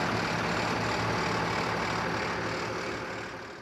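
Diesel truck engine idling steadily, fading out near the end.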